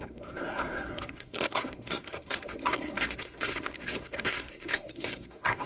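Kitchen knife slicing fresh pechay (bok choy) stalks and leaves on a plastic cutting board: a quick, irregular run of crisp cuts and knocks against the board, several a second.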